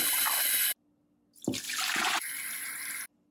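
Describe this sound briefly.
Kitchen tap water running into a glass bowl of raw beef bones in a sink, in several separate stretches, while hands rinse and swish the bones in the water.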